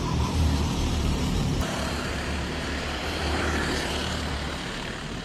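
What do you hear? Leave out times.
Rental kart engines running as karts go by on the track, a steady low drone.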